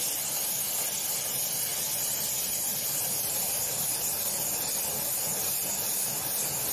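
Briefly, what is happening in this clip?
Gas torch burning with a steady hiss, its flame held on the cast-iron body of a bent bench rebate plane clamped to a straight steel bar. The metal is being heated soft so that it can be straightened.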